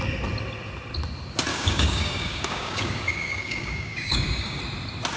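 Badminton doubles rally on a wooden indoor court: a few sharp racket hits on the shuttlecock, with court shoes squeaking and feet thudding on the floor between strokes.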